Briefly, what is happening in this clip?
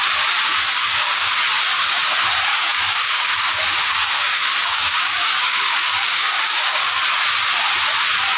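Waterfall's steady rushing hiss, the sound sitting high with almost no low rumble.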